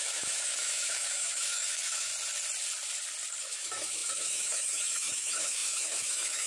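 Sliced onions sizzling in hot oil with tempered mustard and cumin seeds in an aluminium pot, a steady loud hiss. In the second half a metal ladle stirs them, clinking and scraping against the pot.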